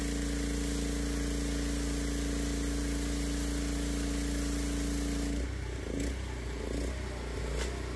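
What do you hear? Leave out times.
Pressure washer running steadily, its jet hissing against concrete.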